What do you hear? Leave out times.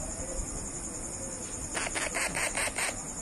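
Crickets trilling steadily, a thin high buzz under everything.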